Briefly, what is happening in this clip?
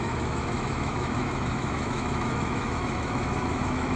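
Caterpillar D6 crawler tractor's diesel engine running steadily at low speed while it tows a heavy harvester.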